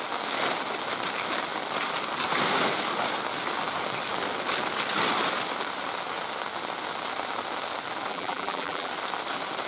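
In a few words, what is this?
rain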